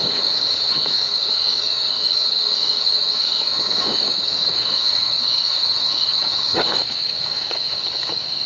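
A steady, high-pitched drone of insects, with a second insect chirping in short pulses about twice a second. A single faint knock comes about six and a half seconds in.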